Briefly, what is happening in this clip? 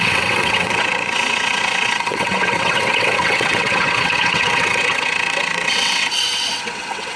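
Underwater sound picked up inside a camera housing.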